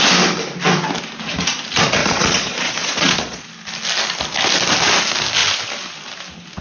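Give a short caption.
Clear plastic stretch wrap being handled and pulled off a cardboard box.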